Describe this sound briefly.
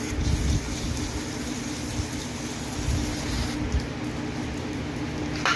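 Aerosol spray can hissing as it is sprayed onto a car's rear drum-brake hub and backing plate.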